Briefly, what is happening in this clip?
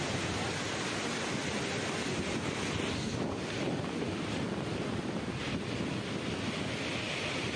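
Muddy, rain-swollen floodwater rushing over rocks and pouring over a spillway: a loud, steady rush of water.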